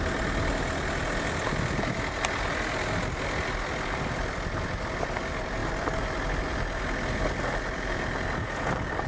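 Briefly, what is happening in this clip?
Car engine running and tyres rolling over a rough dirt track, heard from inside the car as a steady low rumble.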